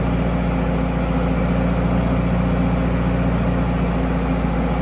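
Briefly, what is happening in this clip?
John Deere diesel engine of a 40 kW Broadcrown open generator set running steadily at about 1,730 rpm with no electrical load on the alternator.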